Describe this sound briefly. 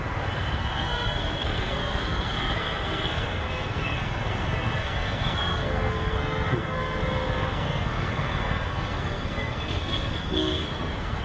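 Dense city road traffic heard from a motorcycle riding in heavy traffic: a steady rumble of engines.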